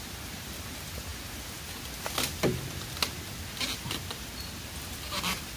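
Dry bamboo leaves and stems rustling and crackling under hands digging at the base of a bamboo clump for shoots, in several short bursts, the loudest a little before halfway through.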